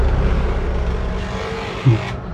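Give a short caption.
A handheld electric massager buzzing steadily as it vibrates against the scalp.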